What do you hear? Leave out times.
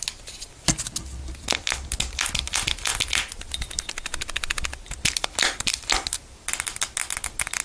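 Close-miked unboxing of Kinder Joy eggs: crinkling and tearing of the eggs' foil wrappers and of the cardboard box, in irregular rustles with sharp clicks between them.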